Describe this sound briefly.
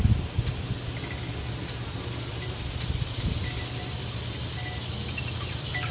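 Insects trilling steadily in high, unbroken tones.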